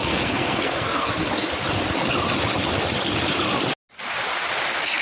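Gravity-fed water sprinkler spraying a long jet of water over a coffee plantation, a steady hiss of water, which cuts out briefly about four seconds in.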